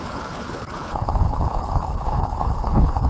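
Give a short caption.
Hail and rain pelting the ground in a dense, steady hiss.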